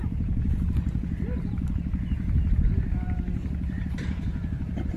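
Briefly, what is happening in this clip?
An engine running steadily with a low, fast, even throb.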